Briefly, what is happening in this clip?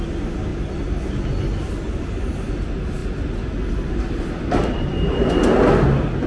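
London Underground Central line 1992-stock train pulling into the platform with a steady low rumble and coming to a stop.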